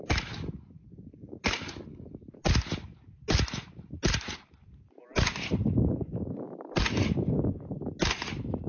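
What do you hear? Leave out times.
Suppressed AK-pattern rifle wearing a HUXWRX Flow 762 Ti can, fired semi-automatically.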